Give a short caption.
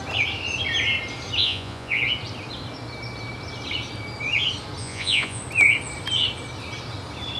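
Male scarlet tanager singing.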